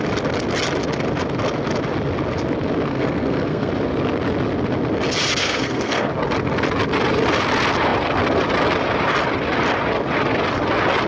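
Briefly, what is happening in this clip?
Wind buffeting the microphone of a phone carried on a moving motorcycle at road speed, loud and gusty, with the motorcycle's engine and tyre noise mixed in underneath.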